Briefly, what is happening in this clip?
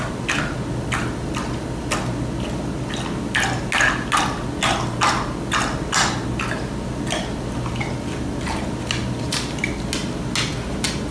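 Dog lapping water from a pet water bowl.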